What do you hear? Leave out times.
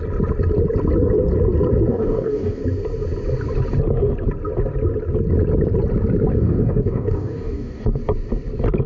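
A scuba diver breathing underwater through a regulator in a steady cycle.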